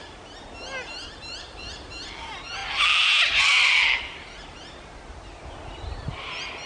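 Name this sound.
cockatoo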